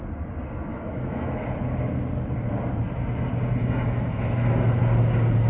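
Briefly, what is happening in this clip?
Firefighting airplane flying low overhead, its engines a steady low drone that grows louder as it approaches.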